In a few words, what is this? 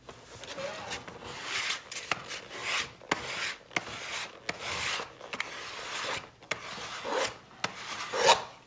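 sanding block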